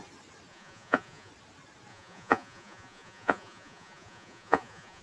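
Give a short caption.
Computer mouse clicking.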